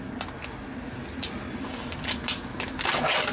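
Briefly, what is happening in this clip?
Crinkling and crackling of plastic bacon packaging being handled and pulled open, with scattered clicks.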